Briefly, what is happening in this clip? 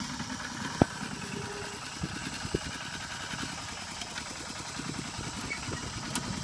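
Single-cylinder diesel engine of a two-wheel walking tractor running with a fast, steady chugging clatter.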